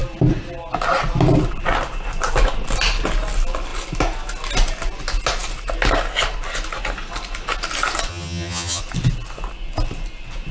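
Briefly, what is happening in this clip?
Cardboard trading-card mini-boxes being shuffled and handled on a table: irregular knocks, scrapes and rustles throughout.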